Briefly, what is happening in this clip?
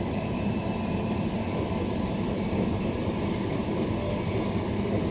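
Interior running noise of a Queensland Rail NGR, a Bombardier-built electric multiple unit: a steady low rumble from the moving car.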